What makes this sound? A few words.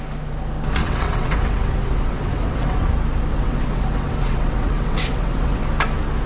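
impact wrench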